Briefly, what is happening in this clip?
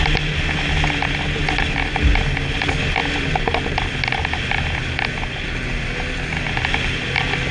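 Snowmobile running at a steady trail speed, heard from the sled itself: a steady engine drone under a hiss of rushing noise, with frequent irregular sharp clicks and rattles.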